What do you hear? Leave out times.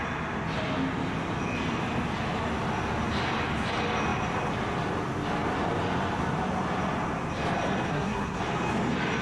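Footsteps and knocks on the steel floor and grating of a dredger's engine room, many short thuds over a steady mechanical hum.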